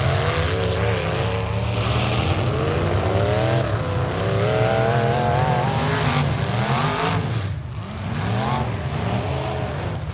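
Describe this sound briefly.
Several V8 demolition derby cars running at once, their engines revving up and down again and again as they push and ram each other, with several sharp metal-on-metal crashes.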